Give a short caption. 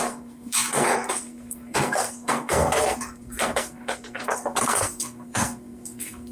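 Irregular knocks, clanks and rattles as suspension rods are handled and fitted inside the cabinet of a Whirlpool top-load washer.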